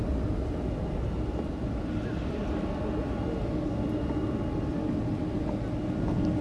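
Boeing 747-400 Dreamlifter's four turbofan engines running at taxi power: a steady low rumble with a faint even hum over it.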